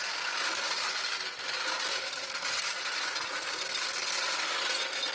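Hand-pumped hydraulic jack on a car trailer being worked with a long handle to tilt the trailer, giving a loud, continuous rattle of many small clicks that fades out near the end. It is far from quiet.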